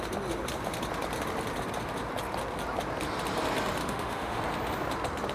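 Busy city street ambience: a steady hum of traffic and people, with many scattered clicks and taps.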